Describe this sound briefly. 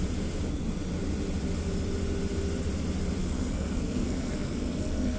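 Engine and road noise heard from inside the cab of a moving vehicle at road speed: a steady drone with a low engine hum.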